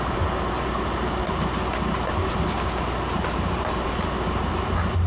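A steady low hum with a few faint, sharp clicks, more of them close together near the end.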